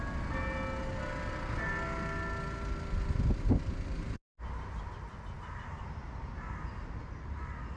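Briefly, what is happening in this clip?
Outdoor street ambience with a low rumble on the microphone.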